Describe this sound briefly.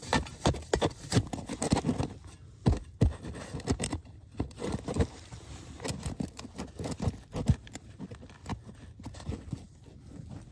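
Rusty steel pipe being worked by a gloved hand into a channel dug in soil: irregular scrapes and sharp knocks of metal against earth, with loose dirt crumbling.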